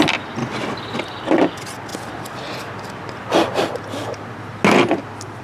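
Small plastic plumbing fittings and their plastic bag being handled on a workbench: four short knocks and scrapes, the loudest just after the start and about four and a half seconds in.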